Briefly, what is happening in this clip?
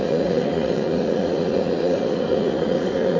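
Forge running with a steady, even rushing noise that does not change while the blades heat for annealing.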